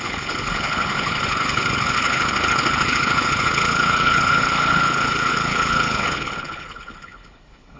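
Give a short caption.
A single sharp click.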